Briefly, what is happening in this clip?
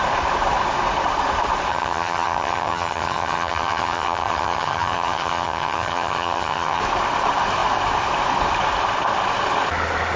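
Steady rushing of a running brook.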